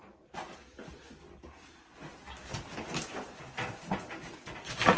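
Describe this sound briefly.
Knocks and scraping as the metal frame of a portable generator is heaved up against rock, with footsteps on loose stones.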